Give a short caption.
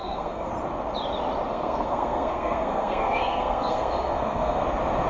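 Approaching train hauled by steam locomotive 46100 'Royal Scot', a steady distant noise of the train on the rails that grows louder throughout, with small birds chirping over it.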